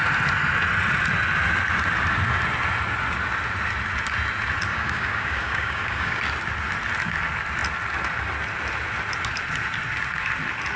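Model train coaches rolling along the track close by: a steady running hum that slowly fades, with light clicks from the wheels over the rail joints in the second half.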